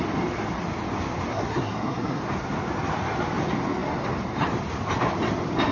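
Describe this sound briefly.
A loaded coal train running past.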